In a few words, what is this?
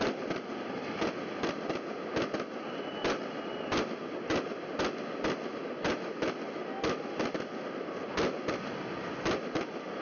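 fireworks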